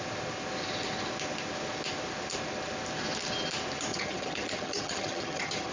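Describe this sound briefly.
Small, irregular metallic clicks and ticks of a pick raking and setting the pins inside a Keso 2000 lock cylinder held under tension.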